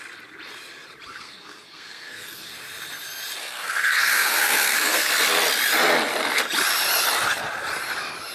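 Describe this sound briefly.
Electric motor and geared drivetrain of a 1/14-scale four-wheel-drive RC rally car whining as it drives on concrete, the pitch rising and falling with the throttle.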